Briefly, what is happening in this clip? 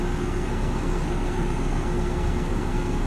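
A car engine running steadily at rest, a constant low hum with one steady tone, heard from inside the cabin.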